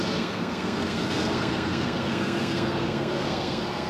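Piston engines of propeller aircraft taxiing, a DC-3 among them, running steadily.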